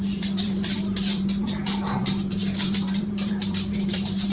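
A beagle's claws clicking irregularly on a hardwood floor as it moves about, over a steady low hum.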